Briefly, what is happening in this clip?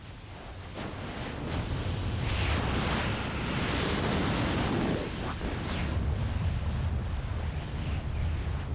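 Freefall wind rushing over the camera's microphone, a loud steady roar.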